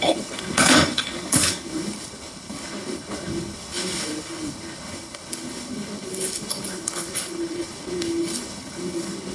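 Metal scissors handled: a sharp clack about half a second in, a lighter one just after, then scattered small clicks and taps.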